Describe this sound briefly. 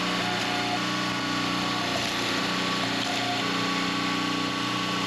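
Small gasoline engine of a Split-Fire 2265 two-way hydraulic log splitter running steadily at working speed as hickory rounds are split, its note shifting briefly a few times.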